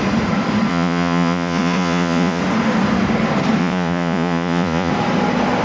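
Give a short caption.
DT1 U-Bahn train pulling out of an underground platform.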